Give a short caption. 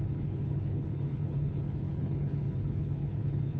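Steady drone inside the passenger cabin of an Airbus A320-214 at an over-wing seat: the noise of its CFM56-5B turbofan engines and the air system, low and even, with a few faint steady tones above it.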